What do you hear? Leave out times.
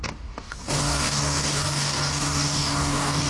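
Pressure washer running with a steady motor-and-pump drone under the hiss of the water jet.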